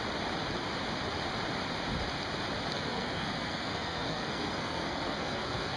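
Whitewater rapids rushing steadily over rocks, a loud, even roar of water close to the microphone.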